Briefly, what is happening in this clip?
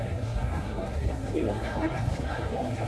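Open-air produce market crowd: several people talking at once, vendors and shoppers, with no one voice clear, over a steady low rumble.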